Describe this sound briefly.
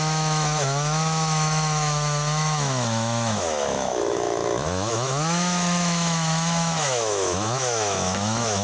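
New West 628 two-stroke chainsaw cutting through a sengon log at high revs. Its pitch sags again and again as the chain bites into the wood and climbs back as it frees.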